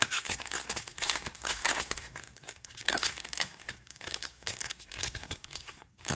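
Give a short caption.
Wrapper of a 2022 Topps Stadium Club Chrome trading card pack being torn open and crinkled.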